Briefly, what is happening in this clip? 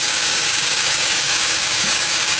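Bean sprouts and tofu sizzling in hot oil in a nonstick pan over high heat: a loud, steady hiss, with a few soft knocks of the wooden spatula against the pan as they are stir-fried.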